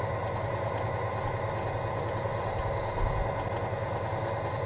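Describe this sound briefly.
Motor-driven large meat grinder running steadily through its gearbox, a low hum with a high whine over it, with a couple of brief knocks as plastic toy rings are pushed into the hopper.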